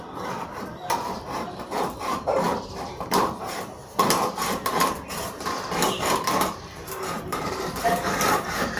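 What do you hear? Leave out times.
A knife scraping the scales off a whole fish in quick, repeated rasping strokes.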